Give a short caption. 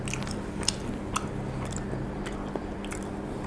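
A man chewing mouthfuls of baked macaroni cheese close to the microphone: wet mouth sounds and scattered small clicks, over a steady low hum.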